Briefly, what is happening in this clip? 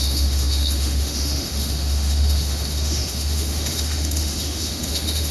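Woodland outdoor ambience: a steady low rumble, with scattered faint high chirps and ticks from insects and birds.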